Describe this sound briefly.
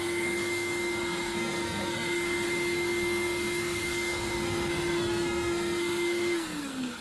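Hoover Maestro bagged cylinder vacuum cleaner running at a steady pitch with a high whine, its floor head pushed over carpet, with a few brief clicks now and then.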